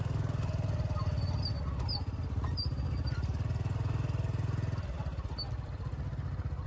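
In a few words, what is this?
vehicle engine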